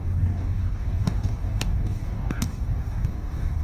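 A handful of sharp slaps from a roundnet rally, with hands striking the small rubber ball, coming in quick succession between about one and three seconds in. A steady low rumble runs underneath.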